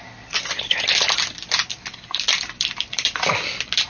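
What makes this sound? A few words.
paper leaflet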